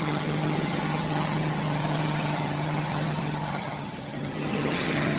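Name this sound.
toy loader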